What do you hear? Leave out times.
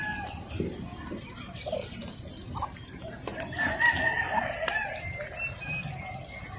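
Roosters crowing, faint.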